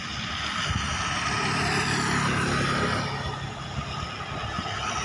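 Intercity bus engine running as it passes, swelling about two seconds in and easing off again a second or two later, over a steady hiss.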